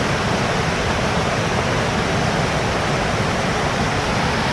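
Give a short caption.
Flooded mountain river rushing in turbulent white water over rocks, a steady, unbroken rush of water noise.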